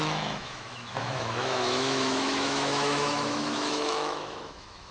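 Loaded diesel semi-trucks accelerating hard from a drag-race launch, engines running under heavy load. The engine note drops off about half a second in and picks up again about a second in, as at a gear change, then climbs slowly and fades as the trucks pass.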